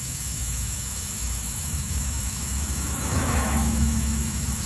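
Steady outdoor background noise: a low rumble with a constant high hiss, and a brief faint swell of noise about three to four seconds in.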